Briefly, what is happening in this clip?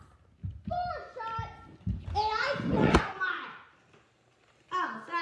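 Children talking and calling out.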